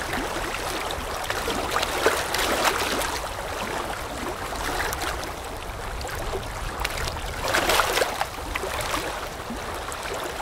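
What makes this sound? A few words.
boat water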